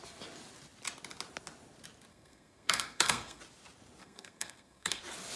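Bare razor blade cutting through taut Dacron polyester fabric in a few short strokes, with faint clicks and fabric rustling; the loudest strokes come about two and a half seconds in.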